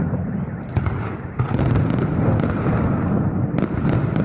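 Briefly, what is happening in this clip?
Festive fireworks salute.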